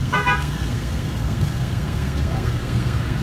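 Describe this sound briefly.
Steady rumble of road traffic.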